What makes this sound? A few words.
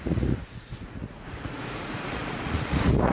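wind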